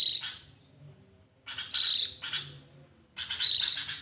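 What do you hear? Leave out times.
Javan grey-throated white-eye (opior Jawa) singing.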